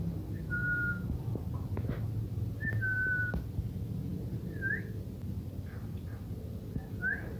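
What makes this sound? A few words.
whistling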